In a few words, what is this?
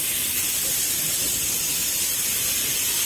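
hiss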